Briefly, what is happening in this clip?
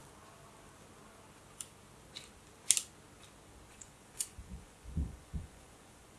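Hands working pizza dough on a parchment-lined metal baking tray: scattered short crisp taps and crackles of the parchment.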